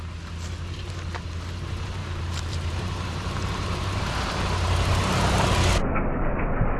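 Vehicle driving: a steady low engine drone under road and tyre noise, growing steadily louder. For the last second and a half the sound is muffled, with the high end gone.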